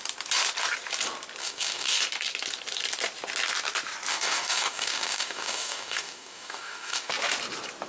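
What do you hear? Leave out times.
Decal sheets and their protective paper backing being handled and shuffled.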